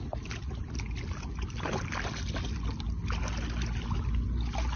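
Feet wading through shallow water among rocks: water sloshing and splashing at the steps, with a few sharp knocks, over a steady low rumble.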